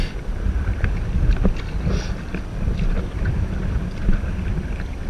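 Kayak paddle strokes dipping and splashing in the river about every two seconds, over a steady low rumble, with a few light knocks.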